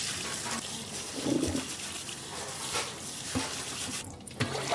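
Tap water pouring onto rice in a stainless-steel colander in a steel sink while gloved hands scrub and stir the grains to wash them, a steady splashing hiss. A few knocks come about 1.5, 3.5 and 4.5 seconds in.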